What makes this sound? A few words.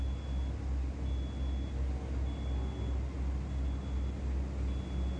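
construction machine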